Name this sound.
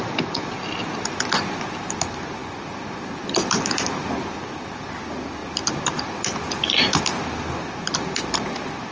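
computer keyboard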